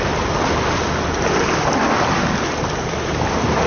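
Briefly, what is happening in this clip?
Wind buffeting the microphone, rising and falling in gusts, over the steady wash of harbour water.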